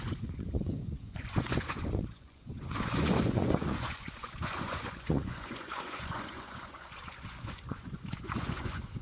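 Splashing and sloshing of people wading fast through knee-deep muddy water, hands slapping and churning the surface; loudest about two and a half to three and a half seconds in.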